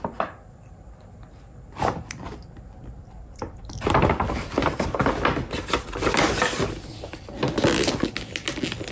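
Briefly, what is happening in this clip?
Paper packaging crinkling and tearing as a package is unwrapped by hand.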